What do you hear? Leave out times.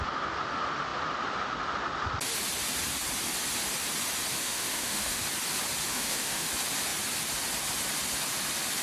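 Waterfall pouring into a rock plunge pool: a loud, steady rush of falling water.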